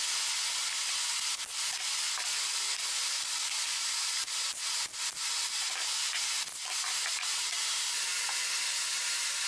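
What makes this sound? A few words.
table saw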